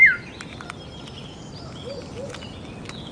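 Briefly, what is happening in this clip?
Songbird chirping.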